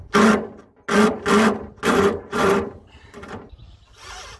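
Cordless drill run in about five short bursts in quick succession, then once more faintly, drilling out the rivets in an aluminium lorry-body panel.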